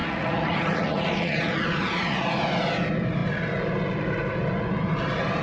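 A steady, loud engine-like drone whose tone sweeps slowly up and down in a swirling, phasing pattern, like an aircraft passing.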